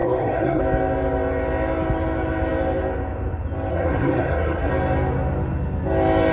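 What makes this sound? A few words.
train horn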